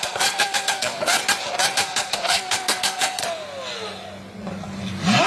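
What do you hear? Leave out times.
Lamborghini supercar engine revved hard, its pitch held high and bouncing with a rapid crackle of exhaust pops.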